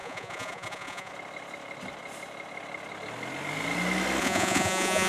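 Fire engine's diesel engine idling low, then revving up and accelerating with rising pitch over the last two seconds or so as the apparatus pulls away.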